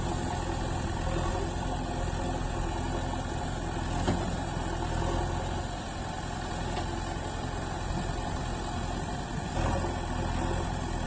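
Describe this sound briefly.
JCB 3DX backhoe loader's diesel engine running steadily while its backhoe digs.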